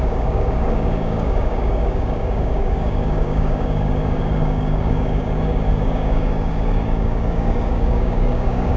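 Yamaha Tracer 9 GT's three-cylinder engine running at a steady, even pace at low road speed, with a constant low rumble of wind and road noise over the rider-mounted camera.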